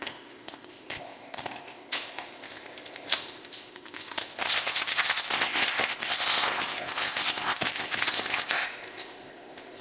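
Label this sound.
card pack wrapper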